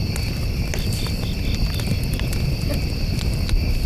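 A small campfire of dry brush crackling, with sharp pops scattered through it, the loudest about a second in, over the steady high trill of night insects.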